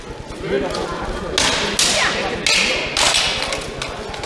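Steel longswords and plate armour clashing in a full-contact armoured duel: about five sharp metallic hits over the second half, with voices murmuring behind.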